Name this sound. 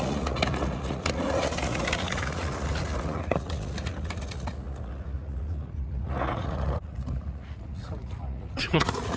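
skateboard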